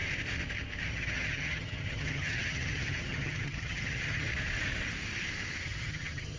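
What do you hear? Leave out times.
Jet boat running at speed on a shallow river: a loud, steady rush of engine and water noise.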